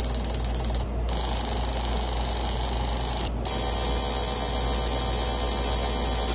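Automotive mechanical relay clicking rapidly as an Arduino switches it on and off, sending a 12-volt square-wave signal to a stock tachometer. It starts at roughly a dozen even clicks a second, then after two brief breaks comes in faster runs where the clicks blur into a steady rattle as the commanded RPM rises.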